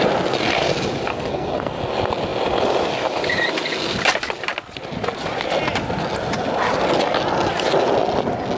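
Skateboard wheels rolling over concrete in a steady rumble, with a sharp clack of a board a little under four and a half seconds in.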